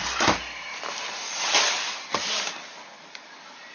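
A white polycarbonate MacBook being handled and turned over on a desk: a knock with a low rumble about half a second in, then a few clicks and sliding rubs, growing quieter near the end.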